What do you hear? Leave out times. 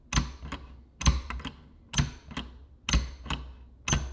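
An 1886 World index typewriter typing.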